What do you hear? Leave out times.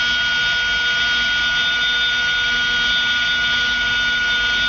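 Spindle of an HTG6090 4-axis CNC router running at a constant speed, a steady high-pitched whine, while its carving bit machines a wooden blank turning on the rotary axis.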